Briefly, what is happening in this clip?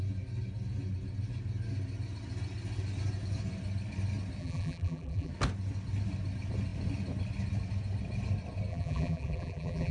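A 1970 Pontiac GTO Judge's V8 engine idling steadily.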